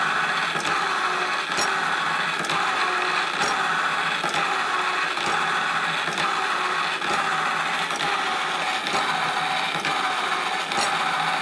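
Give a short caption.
Homemade power hacksaw, driven by a crank off a washing-machine motor's pulley, sawing through a thick metal disc: the motor runs steadily while the blade's sawing strokes repeat in an even rhythm.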